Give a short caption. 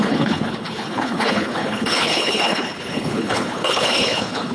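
Sany excavator working broken rock: its diesel engine and hydraulics run steadily while the steel bucket scrapes and grinds through the rock pile.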